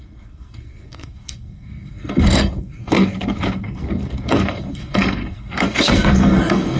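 A cruise ship cabin's sliding glass balcony door being opened, with several clunks and knocks from about two seconds in, then a steady rush of wind and sea once it is open.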